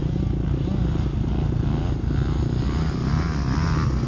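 Dirt bike engine idling steadily close by. During the second half a second dirt bike can be heard revving and changing pitch farther off.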